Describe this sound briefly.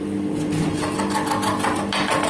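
Scattered light clicks, taps and scrapes of a kitchen knife and butter paper on a stone counter as a rolled disc of cashew dough is pressed into a square, with the paper rustling as it is lifted and folded. A steady low hum runs underneath.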